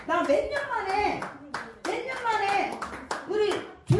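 Repeated hand claps at an uneven pace, with a voice talking over them.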